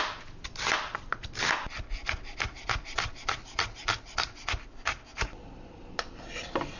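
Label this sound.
cooking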